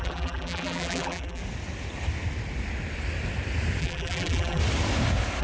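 Small waves washing onto a sandy beach, with wind buffeting the microphone as a low rumble; the wash grows a little louder near the end.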